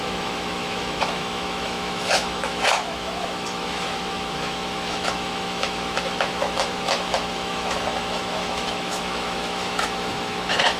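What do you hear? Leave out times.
Handling noises from crafting with a foam-board box and plastic parts.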